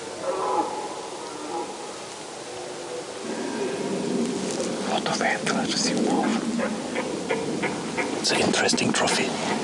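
Hushed human whispering with soft rustling, the loudest stretch of whispered hiss coming near the end.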